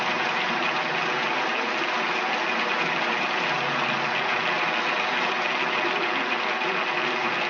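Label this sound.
audience applause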